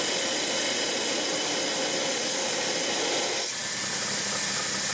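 Homemade 2x72 belt grinder running, with a steel knife blade being ground against the abrasive belt in a steady, hissing rasp. The blade comes off the belt a little under four seconds in while the grinder keeps running.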